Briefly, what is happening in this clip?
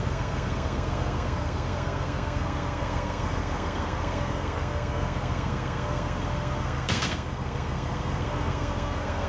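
County tractor's diesel engine running steadily.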